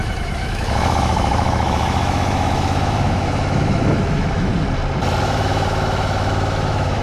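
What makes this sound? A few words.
motorcycle engine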